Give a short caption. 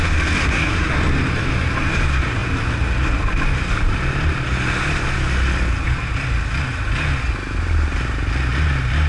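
Honda TRX450R sport quad's single-cylinder four-stroke engine running under way.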